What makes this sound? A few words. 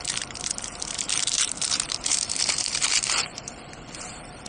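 foil wrapper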